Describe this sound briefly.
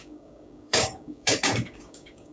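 Kitchen handling noises as someone fetches a plastic bowl and cereal: a dozen or so irregular knocks, clicks and clatters.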